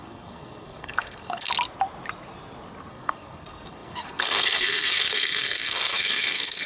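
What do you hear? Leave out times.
Shallow river water splashing and trickling in short bursts as hands dip and rinse an opened freshwater mussel shell.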